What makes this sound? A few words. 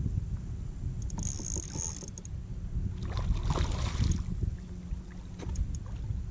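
fish splashing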